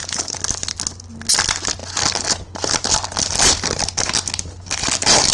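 A 2011 Playoff Contenders football card pack's wrapper being torn open and crinkled by hand, in several bursts of crackling with short pauses between them.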